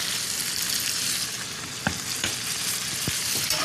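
Dover sole sizzling in hot butter in a stainless steel skillet: a steady frying hiss, with a few sharp clicks in the second half.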